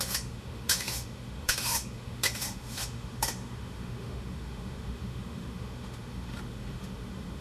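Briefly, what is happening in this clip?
Metal spatula clanging and scraping against a wok while nasi goreng (fried rice) is stir-fried, over a steady low rumble.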